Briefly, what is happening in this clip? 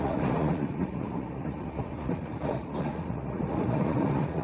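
Passenger train running along the track, heard from an open carriage doorway: a steady rumble of wheels on rail with a few clicks over rail joints.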